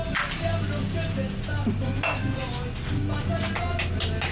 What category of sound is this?
Soundscapes > Other